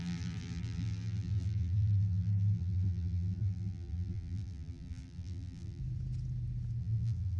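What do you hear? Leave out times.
LS1 V8-swapped Nissan Patrol 4WD crawling up a steep gravel track, its engine note rising and falling with the throttle.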